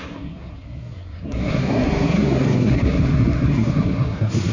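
A motor vehicle's engine rumble swells in about one and a half seconds in and carries on steadily.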